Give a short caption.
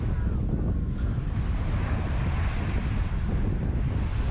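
Small ocean waves breaking and washing up a sandy beach.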